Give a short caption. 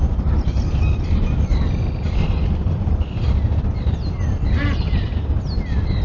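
Many short bird calls and chirps over a steady low rumble of road traffic.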